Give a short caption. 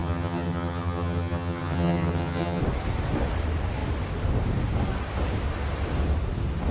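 Steady wind rushing over a microphone held out of a moving train's window, mixed with the rush of churning sea water below.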